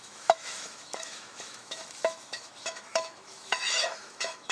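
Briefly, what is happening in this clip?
Slotted spatula scraping and knocking scrambled egg out of a metal frying pan onto a paper plate: about ten sharp knocks, each making the pan ring briefly.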